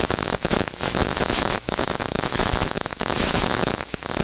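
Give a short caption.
Steady rustling and crackling noise: clothing and gear rubbing against the microphone of a body-worn camera as the wearer moves.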